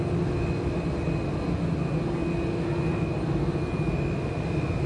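Cable car terminal machinery running: a steady loud mechanical hum with a thin high whine, as the gondolas and haul rope pass through the station's overhead wheels.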